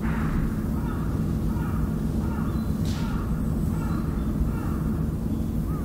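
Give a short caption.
A crow cawing repeatedly in a quick series.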